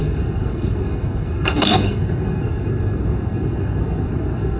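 A single brief, sharp handling noise about one and a half seconds in, over a faint steady room background.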